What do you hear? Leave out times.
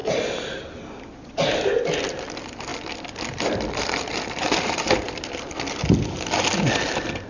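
Handling noise from a plastic 5-gallon bucket.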